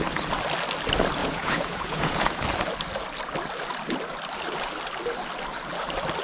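Steady babble of a shallow river's current running past the bank.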